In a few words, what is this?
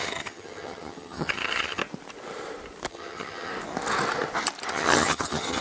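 footsteps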